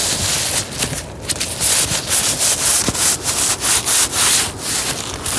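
A hand rubbing and scraping across the frost-covered fabric of a tent fly, making a scratchy hiss that breaks into a run of rubbing strokes, about three a second, from about one and a half seconds in.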